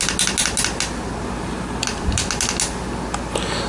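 Fire button of a Wismec Luxotic MF box mod clicked rapidly in two quick runs, one at the start and one about two seconds in: the five-click sequence that switches the mod off and on.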